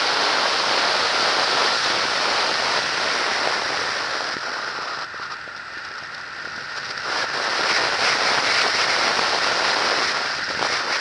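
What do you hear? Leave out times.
Airflow roaring past a camera mounted on an RC model plane in flight, mixed with its electric motor and propeller.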